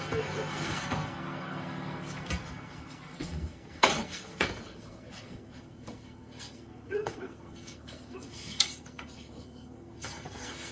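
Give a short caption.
Kitchen handling sounds over a steady low hum: a few separate sharp knocks and clatters of a metal baking tray on a gas hob's grates and a pizza being slid off it onto a plate.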